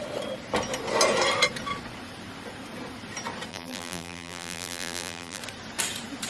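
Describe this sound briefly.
Metal camp cookware and a gas canister stove being handled on a table: clinks, knocks and rattles.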